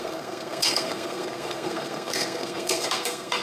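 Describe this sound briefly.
Pork braising in soy sauce in a pan, sizzling steadily.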